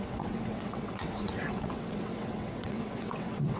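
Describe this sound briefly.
Metal fork clinking and scraping against a bowl while salad is picked up and chewed.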